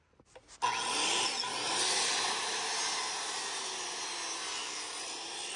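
Corded circular saw started about half a second in and cutting through a rough-cut lumber board, running steadily and loud, then beginning to fade at the very end.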